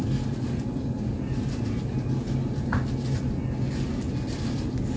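A steady low hum with handling noise, and a brief rising chirp about three seconds in.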